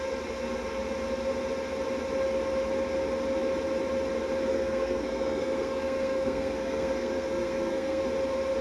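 EG4 6000XP hybrid solar inverter running: a steady hum on one constant tone over an even hiss. The owner puts the noise down to the sun coming out and the solar input rising, not to the AC input.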